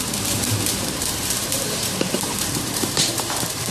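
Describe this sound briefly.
Chicken pieces frying in a stainless steel pot: a steady sizzle with a few sharp pops of spitting fat.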